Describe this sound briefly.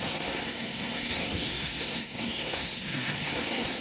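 Magnet-and-battery 'electric train' running through a coil of bare copper wire: the magnets scrape and rattle against the copper turns in a loud, steady metallic rattle.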